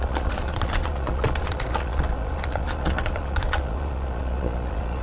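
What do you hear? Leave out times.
Computer keyboard being typed on.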